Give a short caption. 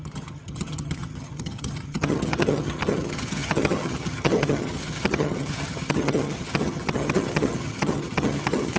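Fireworks barrage firing shells in quick succession, their bursts crackling and banging without pause.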